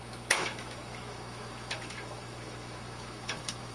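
A sharp knock about half a second in, then a few light clicks, as plastic aquarium equipment is handled, over a steady low hum.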